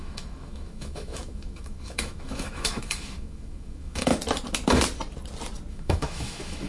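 A utility blade slitting and peeling the clear tape seals on a cardboard carton: scratchy cuts, crinkling tape, and a sharp crack about four and a half seconds in, followed by a few cardboard clicks as the box is opened.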